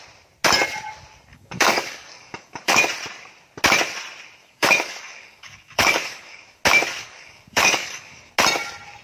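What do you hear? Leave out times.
Handgun shots fired in strings: quick clusters of several shots with short pauses.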